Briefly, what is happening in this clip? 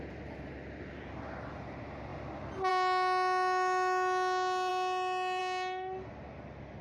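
Indian Railways passenger train rolling along with a steady rumble.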